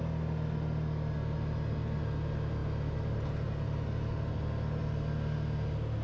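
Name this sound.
UTV engine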